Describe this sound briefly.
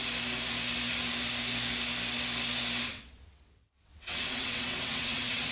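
Steady hiss with a low hum and one steady low tone.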